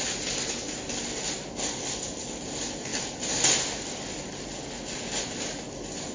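Irregular crinkly rustling of a large white sheet being handled and pulled around the body, with one louder crackle about three seconds in.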